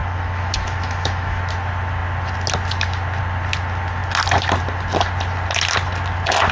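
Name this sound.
card pack wrapper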